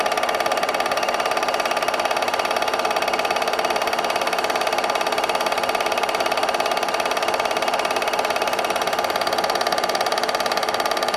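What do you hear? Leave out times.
Film projector running.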